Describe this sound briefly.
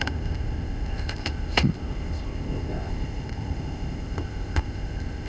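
Street background noise: a steady low rumble of road traffic, with a few faint passing-vehicle tones and scattered small clicks.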